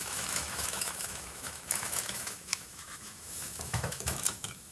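Paintbrush working paint on a palette: irregular soft scrapes and small clicks.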